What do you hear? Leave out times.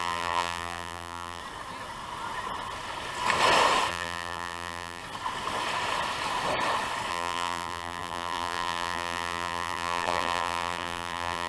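Small waves washing in and out over a shallow sandy beach.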